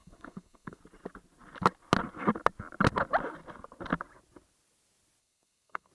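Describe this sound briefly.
Water splashing and slapping against a handheld camera held at the sea surface, mixed with knocks and rubbing from handling.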